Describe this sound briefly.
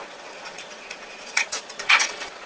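Small metal clicks and clinks of an Allen key and small steel screws being worked out of a bench disc sander's guard.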